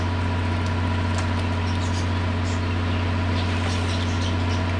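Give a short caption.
Water splashing in a small inflatable pool as a child thrashes about, over a loud steady low mechanical hum.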